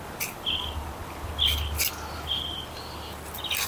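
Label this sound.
bird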